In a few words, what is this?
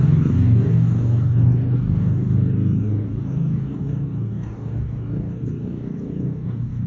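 vehicle engine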